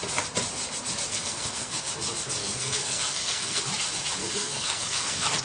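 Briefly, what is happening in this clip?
A tissue rubbing quickly back and forth over a laptop's copper heatsink, wiping off the old thermal paste.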